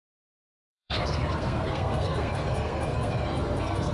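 Silent for about the first second, then outdoor marsh ambience comes in: many birds chirping and calling, with high ticking notes, over a steady low rumble.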